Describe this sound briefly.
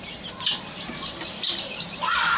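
Small caged parrots chirping over and over in quick downward-sweeping calls, with wing flutters and sharp clicks.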